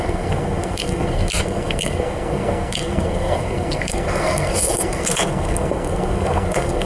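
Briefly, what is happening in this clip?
A person slurping and chewing spicy instant noodles, with wet mouth sounds and sharp clicks at irregular intervals over a low steady hum.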